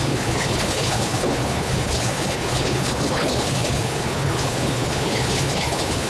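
Metal ladle scraping, stirring and tossing fried rice in a wok over a high gas flame, with steady sizzling.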